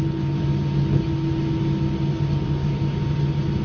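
Airbus A319's jet engines running at taxi power, heard inside the passenger cabin: a steady drone with a few held humming tones.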